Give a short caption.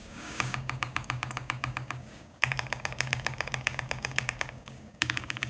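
Fast, continuous typing on a QK65 gasket-mounted custom mechanical keyboard with lubed and filmed Banana Split linear switches, an FR4 plate, case foam and GMK keycaps.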